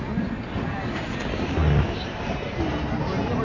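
Steady rumble of a moving passenger train heard from an open coach doorway, with people talking nearby and a low thump about one and a half seconds in.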